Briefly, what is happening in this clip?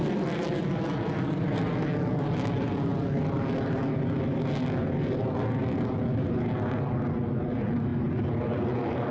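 F-16 fighter jet's General Electric F110 turbofan running at high power through a display manoeuvre.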